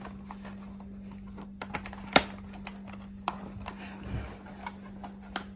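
Scattered light clicks and taps of a cardboard product box being handled, the sharpest about two and a half seconds in, with a soft thump as it is set down on bedding. A faint steady low hum runs underneath.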